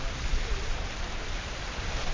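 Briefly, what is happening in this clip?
Castle Geyser erupting in its water phase: a steady rush of water and steam jetting from its cone.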